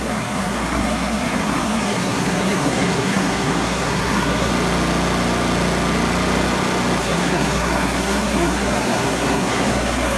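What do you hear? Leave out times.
Two Briggs & Stratton P3000 inverter generators running together in parallel, powering a camper's air conditioner.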